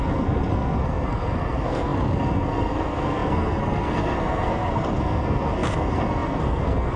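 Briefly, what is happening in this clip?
Off-road motorcycle engine running steadily while riding along a dirt trail, with heavy wind noise over the microphone.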